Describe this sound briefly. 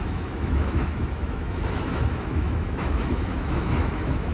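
R62A subway car running at speed through a tunnel, heard from inside the car: a loud, steady rumble of steel wheels on rail with scattered clacks over the rail joints.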